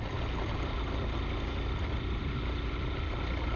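A vehicle's engine running steadily with road noise while driving. A low hum is the loudest part, under an even rushing haze.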